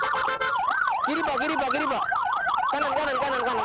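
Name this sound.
siren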